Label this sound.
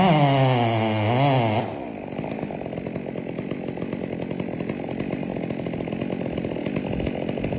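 chainsaw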